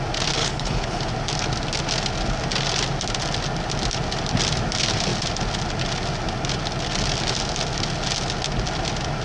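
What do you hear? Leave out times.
Hurricane-force Bora wind storm on the sea front: a steady roar of wind, rain and rough surf, with many short crackles of gusts and rain hitting the microphone.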